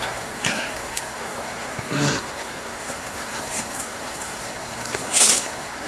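Belgian Shepherd dogs playing: a short low dog sound about two seconds in and a louder, sharp, sneeze-like burst near the end, with a few light knocks and rustles in between.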